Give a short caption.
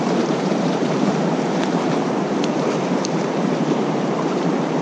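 Steady rush of fast-flowing creek water running through riffles around the wader, with a few faint clicks.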